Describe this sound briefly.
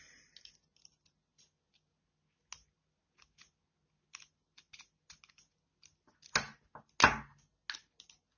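Small clicks and taps from a Shimano Zee shifter's metal and plastic parts and a screwdriver as its spring is pulled into tension by hand. The clicks are scattered and irregular.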